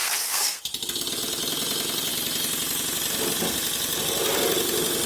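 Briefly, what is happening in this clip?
Stuart Models S50 model mill engine running on compressed air.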